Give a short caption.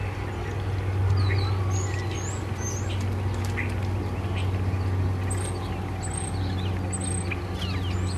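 A flock of small birds gathered in a palm tree to roost at dusk, chirping constantly.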